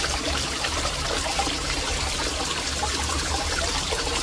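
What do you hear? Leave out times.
Water from a small rock waterfall trickling and splashing over stone ledges into a pool below, as a steady, even splashing.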